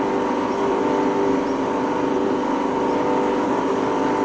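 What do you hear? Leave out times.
Small electric grinder running steadily with a constant motor whine, used to sharpen an electric planer's blade held in a jig.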